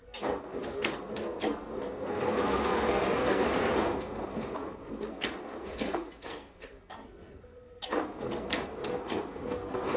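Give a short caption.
Multi-head computerized embroidery machine running, its needles stitching in a rapid clatter of clicks.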